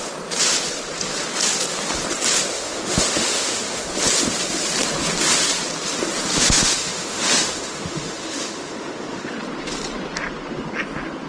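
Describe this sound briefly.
Footsteps walking through long grass and brush, with vegetation rustling against clothing at each step.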